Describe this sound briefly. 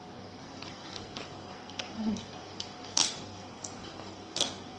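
Close-miked chewing of a mouthful of rice and fried bitter gourd eaten by hand.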